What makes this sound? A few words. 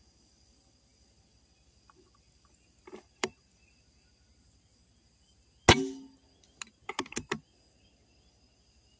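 air rifle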